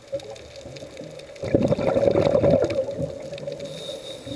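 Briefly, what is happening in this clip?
Scuba breathing through a regulator underwater.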